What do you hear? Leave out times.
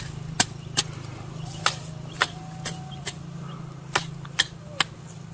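Small short-handled hand hoe chopping into dry, clumpy soil.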